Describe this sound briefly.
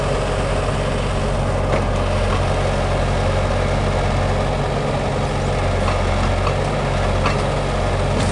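Valtra forestry tractor's diesel engine running steadily under crane work, its note shifting as the hydraulic crane is worked.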